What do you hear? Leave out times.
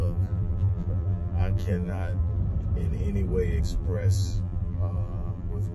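A man talking inside a moving car's cabin, over the steady low rumble of the car driving on the road.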